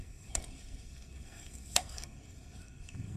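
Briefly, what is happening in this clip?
Cooking in a large pot: food sizzling and being stirred.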